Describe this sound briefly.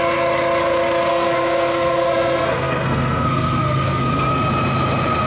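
Double-stack intermodal freight cars rumbling and clattering past on the rails.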